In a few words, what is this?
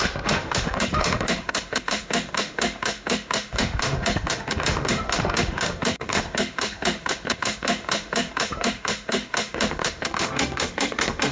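knocking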